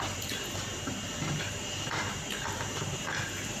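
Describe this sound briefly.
Eating by hand: scattered light clicks and taps of fingers and food against a ceramic plate and a glass bowl, with chewing, over a faint low hum.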